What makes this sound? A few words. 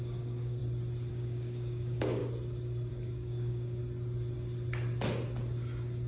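room hum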